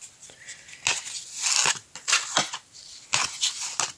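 Stack of cardboard basketball trading cards being flipped through by hand, a card slid off the pile every second or so with a short, sharp snap and a papery swish between.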